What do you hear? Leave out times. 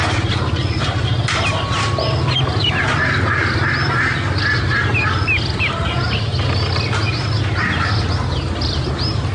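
Ducklings and young chicks peeping.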